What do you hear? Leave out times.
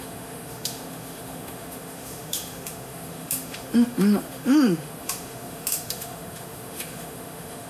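Eating sounds from a bowl of ramen noodles.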